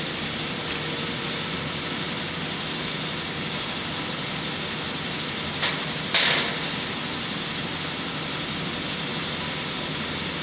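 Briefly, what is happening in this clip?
Steady mechanical hum of running machinery.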